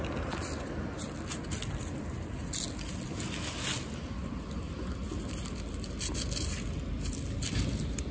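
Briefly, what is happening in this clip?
Steady low outdoor rumble with scattered faint clicks and rustles.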